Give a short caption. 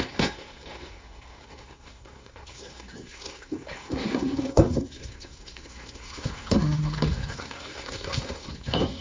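A kitchen tap runs into a stainless steel bowl in the sink while dried rice vermicelli is rinsed by hand, the water noise building over the last part. Before that, scattered sharp clicks, knocks and crinkles come from handling the noodles in their plastic wrapping.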